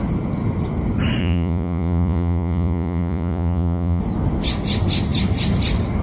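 Outdoor street ambience: a steady low rumble, with a short bird chirp about a second in and a quick run of sharp high ticks around four and a half seconds in.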